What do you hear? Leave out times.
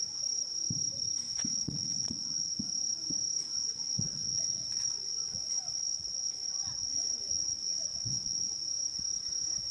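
A steady high-pitched trilling chorus of crickets that never lets up.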